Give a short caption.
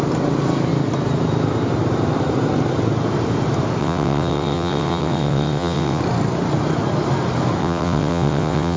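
Steady street traffic noise from passing motorbikes and cars, with a few short high beeps now and then.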